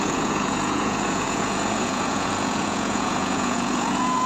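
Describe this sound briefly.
Swaraj tractor's diesel engine running hard under load, pulling a trolley up a steep dirt slope until its front wheels lift.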